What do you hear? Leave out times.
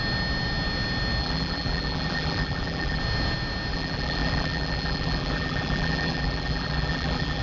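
Agusta A109BA twin-turbine helicopter in cruising flight, heard from inside the cabin: a steady high turbine whine over a dense, unbroken rotor and engine rumble.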